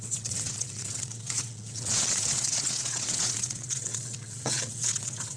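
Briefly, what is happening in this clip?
Close-up eating sounds.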